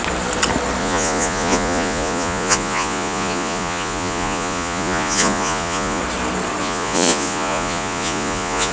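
Close-up eating sounds: scattered small clicks and wet smacks of a garlic-fried prawn being pulled apart, dipped and eaten by hand, with one louder snap about six and a half seconds in, over a steady low hum.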